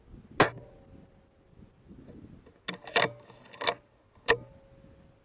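A single sharp shot from a moderated Weihrauch HW100 PCP air rifle about half a second in, then four sharp metallic clicks, some ringing briefly, as the rifle's side-lever action is worked to chamber the next pellet.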